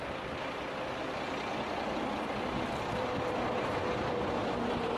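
Sanriku Railway diesel railcar's engine running, growing gradually louder, with a steady hum that comes in about halfway through.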